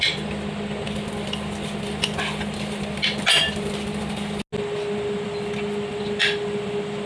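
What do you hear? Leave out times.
Light metallic taps and knocks on a bare four-cylinder Komatsu engine block: a few single knocks.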